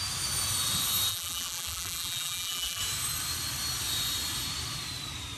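Steady outdoor background noise: a high hiss with faint thin high whines over a low rumble, cutting off abruptly near the end.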